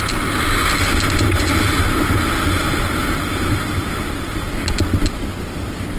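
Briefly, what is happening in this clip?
Skis sliding and scraping over groomed snow, heard through a GoPro's housing, with a low wind rumble and scattered small knocks and clicks.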